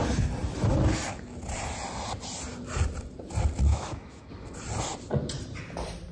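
A few soft, dull thumps and knocks at a painting table, the loudest about three and a half seconds in, while a paintbrush works across paper.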